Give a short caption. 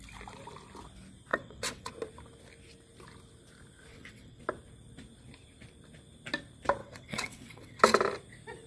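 A metal ladle scooping and stirring milk soda (milk mixed with Sprite) in an aluminium bucket and pouring it into a steel tumbler, with liquid pouring and scattered clinks of metal on metal.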